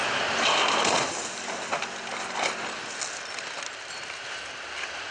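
A car crashing against a steel-and-concrete roadside barrier in a crash test: a noisy clatter of crunching, scraping metal with several sharp knocks, loudest just over half a second in, then dying away.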